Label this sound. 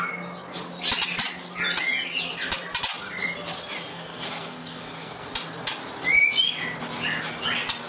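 shama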